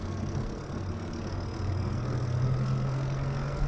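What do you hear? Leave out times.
Lyric Graffiti e-bike riding along a street.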